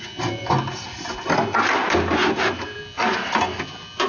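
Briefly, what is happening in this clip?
Aluminum fascia panel being pushed and slid into place against the soffit: irregular scrapes and rubs of thin metal, with a few louder knocks.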